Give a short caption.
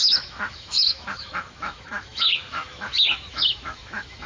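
Ducks and other birds calling: a fast, steady run of short calls, with sharp high-pitched calls over it that come in clusters of two to four.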